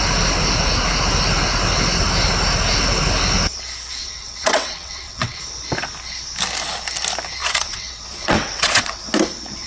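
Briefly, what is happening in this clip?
Steady night-time hiss.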